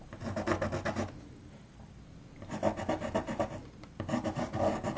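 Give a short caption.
Pencil sketching.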